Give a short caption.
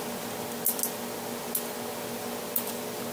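Small hand cutters snipping through the thin support struts of a 3D print.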